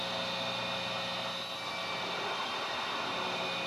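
Steady hiss with a faint, even hum of steady tones underneath.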